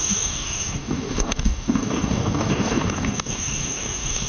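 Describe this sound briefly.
A scuba diver's regulator breathing underwater: hissing inhalations alternate several times with bubbling, gurgling bursts of exhaled air.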